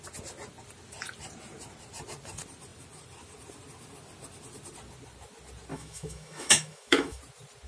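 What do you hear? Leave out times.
Coloured pencil scratching faintly on sketchbook paper in many short, repeated shading strokes.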